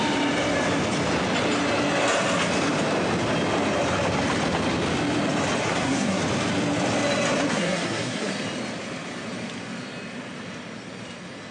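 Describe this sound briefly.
Double-stack intermodal well cars of a freight train rolling past, their steel wheels running on the rails in a loud, steady rush.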